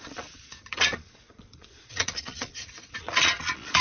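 Ratchet wrench with an 8 mm socket clicking as it backs out small screws, with metal-on-metal clinks from the socket and a sheet-metal shield under the steering column. The clicks come in short irregular runs, one about a second in and more from about two seconds on.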